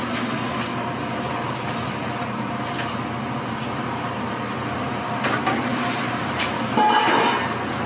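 Steady mechanical hum of a street-food kitchen, with light clinks of stainless-steel bowl and ladle against the tteokbokki tray. Near the end there is a louder metallic scrape and clatter as the steel bowl of fish cake sheets is handled at the tray.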